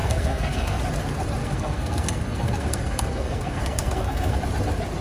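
Domestic pigeons cooing over a steady low background rumble, with a few short sharp clicks in the middle.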